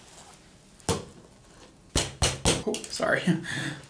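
Sharp knocks and clicks of a mannequin head being fitted onto a metal tripod head stand: one about a second in, then three in quick succession about two seconds in.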